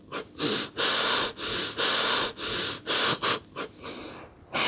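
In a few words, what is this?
breathing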